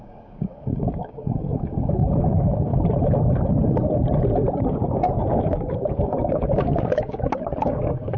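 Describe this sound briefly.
Underwater recording of a scuba diver's exhaled bubbles gurgling past the camera. The bubbles come in bursts.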